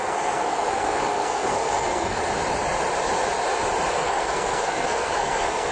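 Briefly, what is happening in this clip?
A ChS7 electric locomotive and its long train of passenger coaches passing close by.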